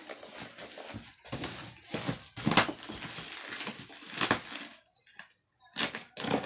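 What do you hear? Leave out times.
Plastic parcel wrapping crinkling and crackling as it is sliced open with a utility knife, in short irregular bursts of scraping and rustling.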